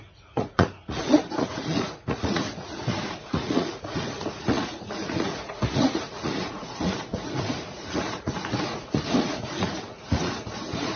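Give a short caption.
Red plastic cups being shuffled on a cardboard box.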